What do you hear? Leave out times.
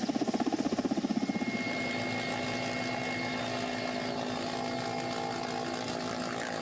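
Military helicopter's rotor and turbine running steadily and loudly.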